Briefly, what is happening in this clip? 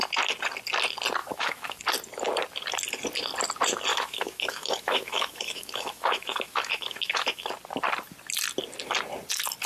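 Close-miked chewing and slurping of noodles: a steady run of small wet mouth clicks, smacks and squishes.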